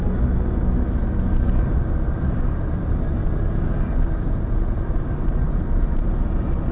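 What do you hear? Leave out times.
Steady engine and tyre rumble heard from inside a car's cabin at highway speed.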